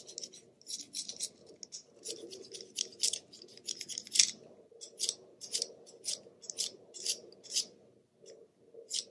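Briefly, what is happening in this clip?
Utility knife blade shaving a Faber-Castell 9000 HB pencil by hand.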